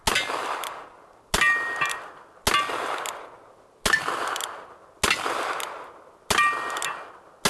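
Seven revolver shots from a pair of Uberti Cattleman single-action revolvers, about one and a quarter seconds apart. Each shot is followed by the ringing clang of a steel target being hit.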